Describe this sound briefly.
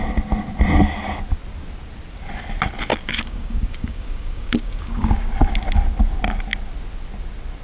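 Underwater handling noise from a camera held in a shallow pool: a steady low rumble with scattered sharp clicks, knocks and scrapes, as twigs and leaves brush against it.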